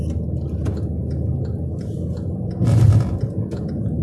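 Steady low rumble of road and engine noise inside a moving car's cabin. A brief, louder rush of noise comes about three seconds in.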